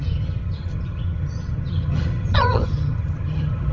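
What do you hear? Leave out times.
A puppy playing with an adult dog: faint scuffling.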